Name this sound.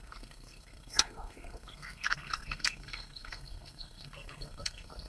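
bird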